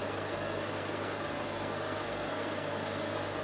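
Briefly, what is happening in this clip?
Film projector running steadily, its motor and intermittent film-advance mechanism giving a constant mechanical whirr and hum.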